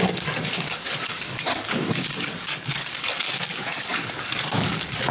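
A 3x3 Rubik's cube being turned fast with one hand: a rapid, uneven run of plastic clicks and clacks as the layers snap round, with two louder knocks near the end as the solve finishes.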